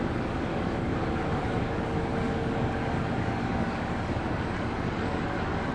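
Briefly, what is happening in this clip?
Heavy diesel engine running steadily, a continuous low drone that holds an even level throughout.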